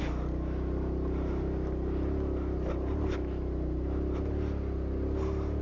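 TVS Jupiter scooter's single-cylinder engine running steadily under load as it climbs a steep, rough mountain road, with wind and road noise over it and a couple of sharp knocks. The sound cuts off suddenly just before the end.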